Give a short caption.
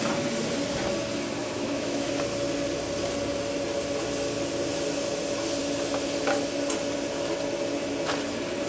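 Metal cooking utensils knocking against pots and pans during food-truck cooking.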